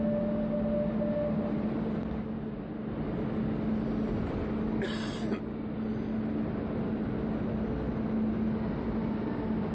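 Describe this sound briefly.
Metro train pulling out of an underground station platform: a loud steady rumble with a low hum, a whine rising in pitch as it gathers speed.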